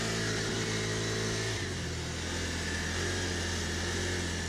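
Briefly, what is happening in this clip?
Can-Am Outlander ATV engine running while riding, its note dropping and rising again several times as the throttle is eased and opened.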